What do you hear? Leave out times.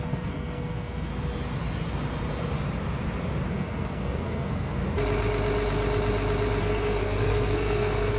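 Caterpillar excavator's diesel engine idling.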